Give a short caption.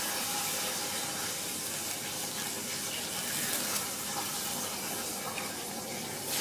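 Clear plastic wrap crinkling and rustling as hands peel and unwind it from a dog's muzzle, a steady hissing crackle.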